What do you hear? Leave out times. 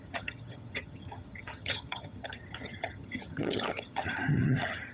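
Close-up chewing of juicy orange slices: many small wet mouth clicks and smacks.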